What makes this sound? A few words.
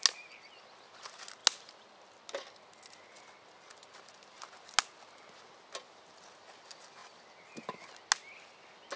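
chopping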